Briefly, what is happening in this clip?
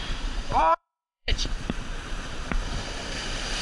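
Waves surging and breaking over rock ledges, with wind on the microphone.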